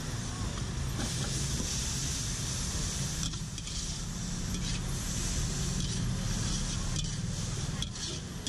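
Pad thai noodles and bean sprouts sizzling in a hot wok while a metal ladle stirs and tosses them; the sizzle swells about half a second in and briefly drops away near the middle. Under it runs a steady low rumble.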